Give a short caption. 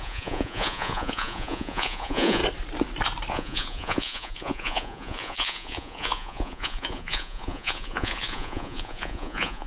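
A person biting and chewing boiled tiger prawn meat close to a clip-on microphone: a steady run of small mouth clicks and smacks.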